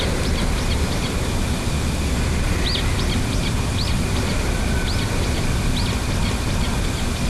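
Small birds chirping outdoors: short, high, arched notes scattered through, most of them bunched from about three to six seconds in, over a steady low rumble of background noise.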